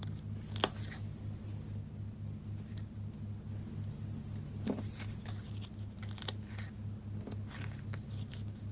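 Scattered small crinkles and clicks from a paper-backed sheet of mini foam dimensionals being handled, as fingers pick and peel the adhesive pads off their backing. A steady low hum runs underneath.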